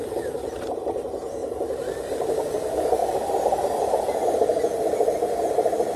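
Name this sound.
RC truck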